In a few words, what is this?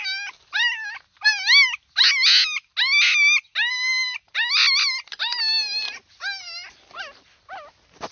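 puppy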